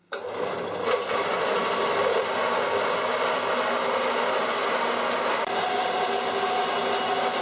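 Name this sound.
bandsaw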